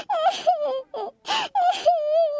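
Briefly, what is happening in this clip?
A girl crying: a string of short sobbing cries.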